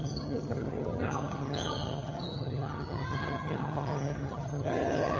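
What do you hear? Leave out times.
Basketball game in a gym: a ball bouncing on the hardwood court and sneakers giving short, high squeaks, with indistinct shouts from players and spectators echoing in the hall.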